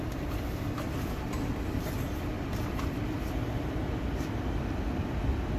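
Steady low rumble of an idling car heard from inside its cabin, with a few faint clicks and rustles.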